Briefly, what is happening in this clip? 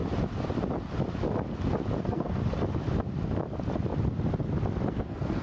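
Floodwater rushing and churning as it pours through a breach in an earthen embankment, mixed with strong wind buffeting the microphone.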